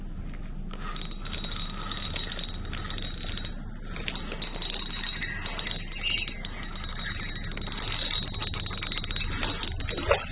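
Spinning reel cranked to retrieve line: rapid metallic clicking with a faint high steady whine, pausing briefly about three and a half seconds in. Near the end comes one brief sharp sound falling in pitch.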